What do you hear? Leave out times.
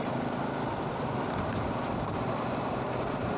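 TVS Apache 160 motorcycle's single-cylinder engine running at low speed, with steady road and wind noise, as the bike rides slowly on a wet road.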